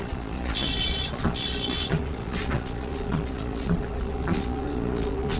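Inside a running coach bus: a steady low engine rumble with scattered rattles and clicks from the cabin fittings, and two short high beeps about a half and one and a half seconds in.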